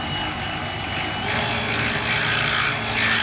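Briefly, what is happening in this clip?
Electric drill running under load in long runs.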